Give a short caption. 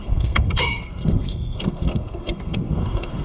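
Metal clicks and clinks of a hand wrench turning a Torx bit as bolts are driven in to secure a motorcycle's passenger footpeg bracket, in irregular bursts over a low rumble.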